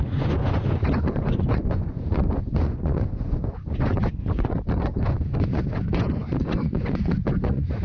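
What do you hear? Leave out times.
Wind buffeting the microphone on an exposed snowy mountain ridge: a loud, gusty rumble.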